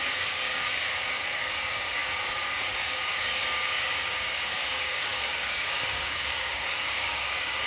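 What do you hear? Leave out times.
Sawmill machinery running steadily: a continuous mechanical hiss with a few faint steady tones underneath.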